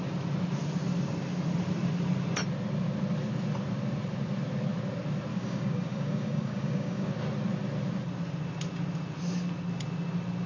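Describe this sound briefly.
Kitchen cooking sounds: liquid being poured or sloshing over a steady low hum.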